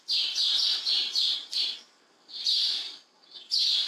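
A bird chirping in three bursts of quick, high, repeated notes with short pauses between them.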